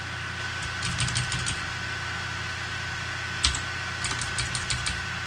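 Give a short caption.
Typing on a computer keyboard: runs of quick keystrokes with short pauses between them, over a steady low hum and a thin high tone.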